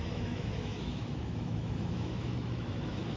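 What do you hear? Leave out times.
City street traffic noise: a steady rumble of passing road vehicles.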